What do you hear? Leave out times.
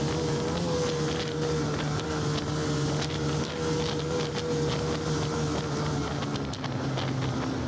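Ski-Doo snowmobile engine running under way, with wind buffeting the microphone.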